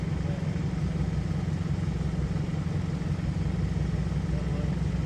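A car engine idling steadily, a low, even hum with no change in pitch.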